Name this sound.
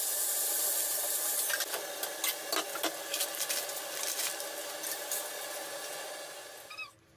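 frying pan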